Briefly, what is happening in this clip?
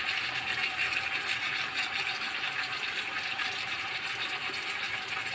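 Pork frying in a rice cooker pot, a steady sizzle.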